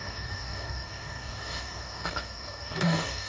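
A bucket on a rope, thrown out into the river, lands with one sharp splash about two and a half seconds in. A steady high-pitched insect drone runs underneath.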